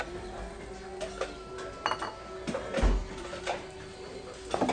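Scattered clinks and knocks of bowls and utensils as a small bowl of menudo is served up at a food stall, with a low thump about three seconds in and a steady hum underneath.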